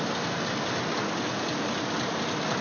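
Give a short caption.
KBA 104 eight-colour sheetfed offset printing press running, a loud, steady mechanical noise that does not let up.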